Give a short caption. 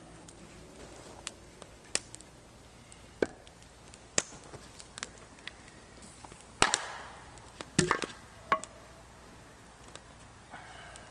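An axe chopping wood.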